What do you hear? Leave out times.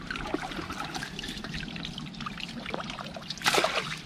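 Water trickling and splashing as hands work a bamboo fish trap in shallow water.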